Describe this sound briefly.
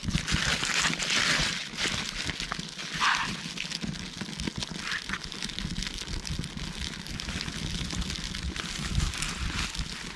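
Wood campfire crackling and popping steadily, with a few sharper, louder pops now and then.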